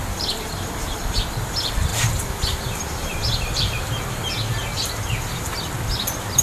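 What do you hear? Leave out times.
Birds chirping in short, repeated calls over a steady low rumble.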